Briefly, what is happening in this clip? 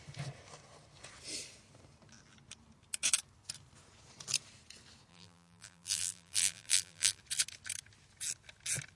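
Screws being driven by hand into a car seatbelt retractor housing with a Torx T15 screwdriver.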